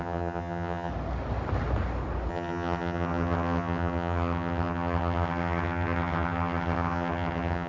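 Road traffic: cars passing on a snowy road, a steady hiss of tyres and engines that swells in the second half as a car goes by.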